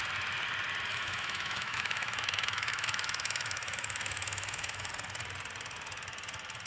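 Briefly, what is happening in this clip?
H0 model train coaches running past on the track, their wheels making a fast ticking rattle.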